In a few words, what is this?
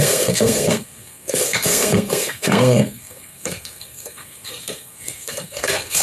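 paper handling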